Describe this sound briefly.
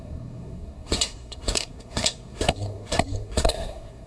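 Airsoft BBs striking the GoPro in its skeleton housing: about fourteen sharp, loud cracks in irregular groups of two to four, the last few with a brief ringing tone.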